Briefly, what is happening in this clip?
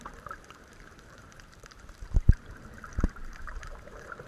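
Water sloshing and gurgling, muffled, with irregular swells and a few sharp knocks.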